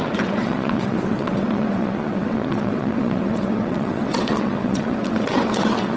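Tennis racket striking the ball on a serve about four seconds in, the sharpest pop, followed by a few lighter pops of the ball bouncing and being returned. A steady low hum runs underneath.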